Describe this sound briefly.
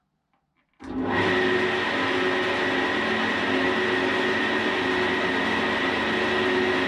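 Wood lathe running with a steady motor whine while a 10 mm carbide hollowing tool cuts inside the spinning chestnut vase.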